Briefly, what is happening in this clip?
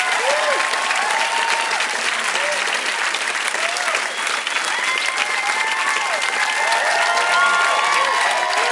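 Studio audience applauding steadily, with scattered cheers and whoops from the crowd over the clapping.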